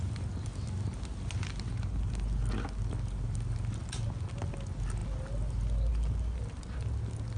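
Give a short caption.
Flames of a disposable foil-tray charcoal barbecue burning, with scattered sharp crackles over a low rumble.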